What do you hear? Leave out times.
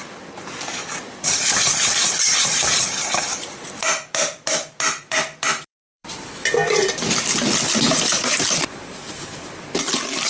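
Wire balloon whisk beating butter in a stainless steel mixing bowl.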